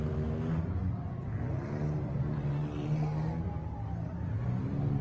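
Demolition derby cars' engines running and revving, their pitch rising and falling as the drivers work the throttle.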